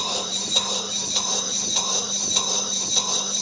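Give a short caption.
1896 Sipp quarter-horsepower model horizontal steam engine running on compressed air.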